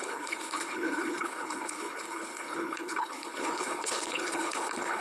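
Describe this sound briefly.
Muffled underwater ambience on a coral reef: a steady watery hiss that swells and fades, scattered with sharp clicks and crackles.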